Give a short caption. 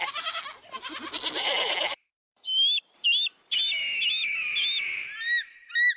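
A string of different animal calls edited one after another.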